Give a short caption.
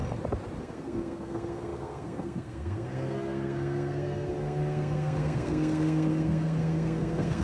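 25 hp Johnson outboard motor running a 14 ft jon boat under way.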